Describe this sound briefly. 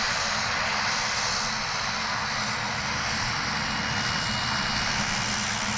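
Eurocopter EC120B Colibri helicopter running.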